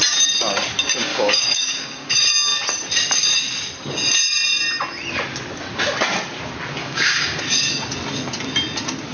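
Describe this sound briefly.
Knobby dirt-bike tire being worked over its spoked rim on a Rabaconda tire-changer stand: several bouts of high-pitched squealing as the rubber rubs against the rim and the changer's metal, with knocks and clunks in between.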